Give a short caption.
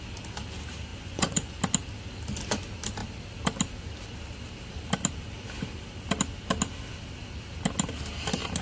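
Irregular clicking of computer keyboard keys and mouse buttons during 3D modelling work.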